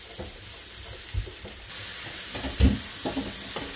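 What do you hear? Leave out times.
Chopped mushrooms, onions and garlic sizzling in oil in a non-stick pan as they are stirred, with small knocks of the utensil against the pan.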